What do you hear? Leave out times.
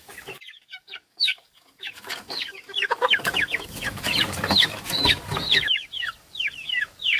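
Chickens in a coop: many young chicks peeping rapidly in short falling cheeps, with some clucking from hens.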